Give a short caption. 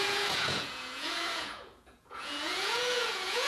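Two small electric ducted fans on a tiny 3D-printed RC hovercraft, whining at a steady pitch that shifts up and down with the throttle.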